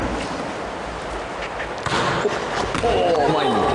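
A volleyball struck by hands and bouncing on a wooden gym floor: sharp slaps at the start, around two seconds in, and a loud one about three seconds in, the last followed by players' voices calling out.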